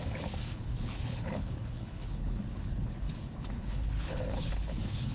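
Low rumble of the Honda Passport's 3.5 L V6 crawling slowly over a rocky, sandy trail, heard from inside the cabin, with short bursts of tyre and gravel noise and brief body creaks. A single sharp knock comes about one and a half seconds in.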